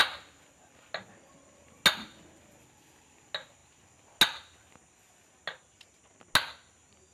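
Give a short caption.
Hammer tapping a seal-kit part down onto a Sonalika tractor water pump to drive it into place.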